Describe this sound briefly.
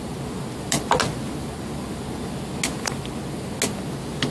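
About ten sharp clicks and snips in small groups from a tool-less RJ45 keystone jack being finished by hand: the jack's plastic cap snapping into place and small cutters trimming the wire ends.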